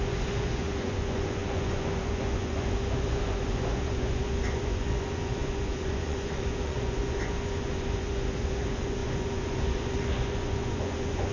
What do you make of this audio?
Fortunately I don't live nearby, but not far from home there is a factory that manufactures motorhomes, that's the atmosphere, made of machines, hammer noise blowers and all kinds of activity.
ambience, wind, factory, tunnel, machine, field-recording, hammer